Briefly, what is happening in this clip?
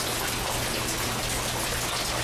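Steady rain falling, an even hiss scattered with many small drop ticks, over a faint low hum.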